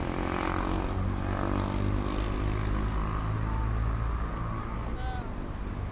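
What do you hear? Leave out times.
Road traffic on a wide city road: a steady rumble of cars and buses passing.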